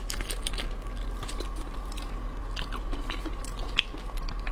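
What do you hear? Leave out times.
Close-miked biting and chewing of spicy crab pieces: wet crunching and crackling, with louder bouts of crunching several times.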